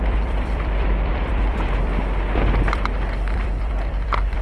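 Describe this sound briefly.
Wind rushing over the microphone as a mountain bike rides a dirt singletrack, with tyre noise and scattered clicks and rattles from the bike over bumps.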